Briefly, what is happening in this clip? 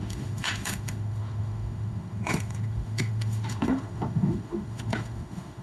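A homemade competition-style chopper with a blade of 5 mm high-carbon steel chopping sticks and branches on a half-rotten wooden chopping block. About fifteen sharp, irregularly spaced chops.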